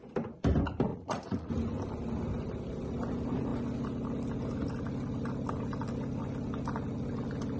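A ceramic mug knocks and clatters as it is set under a Primo water dispenser's spout, then from about one and a half seconds in water runs steadily from the dispenser into the mug over a low, even hum.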